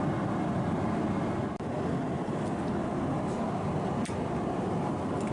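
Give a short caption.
Steady cabin drone of a Boeing 777-300ER in cruise, its GE90 engines and airflow heard from inside the cabin.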